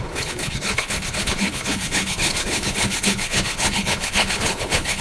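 Boiled potato being grated on a metal box grater: quick, even rasping strokes of the potato rubbing down the grater's cutting face.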